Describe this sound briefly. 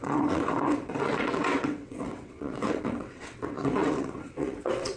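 Thin ABS plastic helmet halves being squeezed and worked together by hand along a freshly glued seam: irregular small creaks, clicks and rubbing scrapes.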